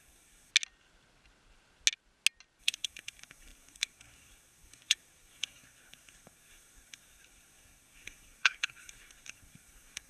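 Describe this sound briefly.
Irregular sharp clicks and taps from hands handling a baitcasting rod, reel, line and lure.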